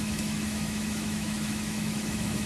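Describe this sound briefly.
A steady machine hum with one constant low tone under it, holding unchanged throughout.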